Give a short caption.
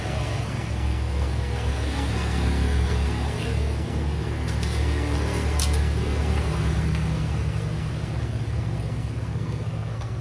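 A steady low hum, with a few scattered light clicks and clatters of laptop parts being handled.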